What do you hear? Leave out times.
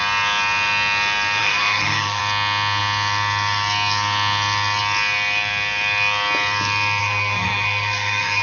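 Electric hair clippers running with a steady buzzing whine.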